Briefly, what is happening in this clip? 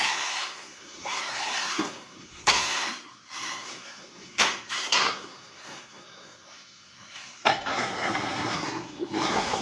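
Long metal rake scraping and clanking against the floor of a wood-fired bread oven as glowing embers are stirred: a string of sudden scrapes and knocks.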